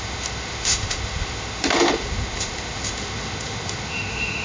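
Small plastic seasoning packet being handled and torn open over the pot: light crinkles with one short, loud rip about two seconds in.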